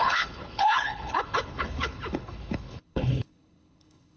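A person's voice with short rising and falling sounds, followed by a few brief clicks. The sound then cuts off abruptly to dead silence about three and a half seconds in.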